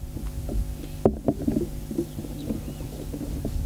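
Steady electrical hum from a public-address system, with an uneven low rumble underneath and a single sharp click about a second in.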